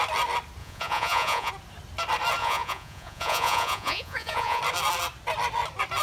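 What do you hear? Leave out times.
A flock of American flamingos honking in a continuous chorus of repeated goose-like calls, part of their group display of head-turning and wing-flapping.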